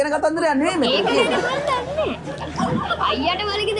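Speech: several voices talking over one another, with laughter from the studio audience.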